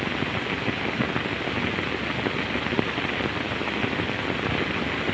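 Steady hiss and crackle of an early sound film's optical soundtrack between lines of dialogue, with no other sound standing out.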